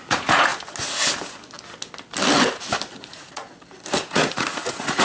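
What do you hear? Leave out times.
Cardboard box and styrofoam packing being opened and pulled apart by hand, a busy run of rustling, scraping and crackling with sharp clicks.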